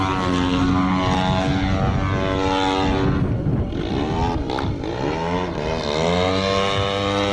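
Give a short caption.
Engine and propeller of a 35% scale Aeroworks Extra 260 radio-control aerobatic plane in flight. The pitch sweeps up and down over and over as it throttles and manoeuvres, with long stretches held at a steady note in between.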